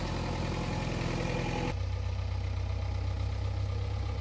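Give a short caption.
JCB 3DX Eco backhoe loader's diesel engine running steadily up close, its low engine note shifting abruptly a few times.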